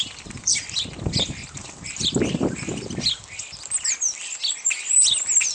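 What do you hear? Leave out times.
A flock of European goldfinches twittering: a continuous stream of quick, high chirps and short trills.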